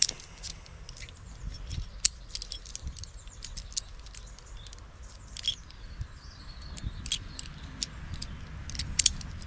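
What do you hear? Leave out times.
Metal climbing hardware on an arborist's harness jingling and clinking, with scattered sharp knocks, over a steady low rumble.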